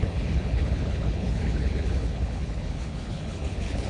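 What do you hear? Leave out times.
A long CN freight train's cars rolling past at speed, steel wheels running on the rails with a steady heavy rumble and rhythmic clatter.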